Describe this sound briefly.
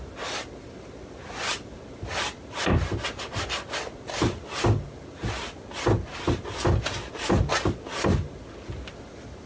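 Paintbrush scrubbing acrylic paint onto a large stretched canvas in quick, irregular strokes, in short flurries with pauses between.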